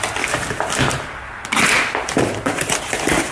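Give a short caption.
A cardboard box being torn open by hand, with irregular tearing, scraping and paper crinkling.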